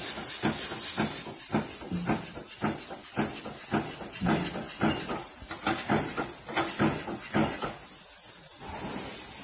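Mechanical flywheel punch press stamping a steel strip for deadbolt lock parts, striking about twice a second, then stopping about eight seconds in. A steady high hiss runs under the strokes.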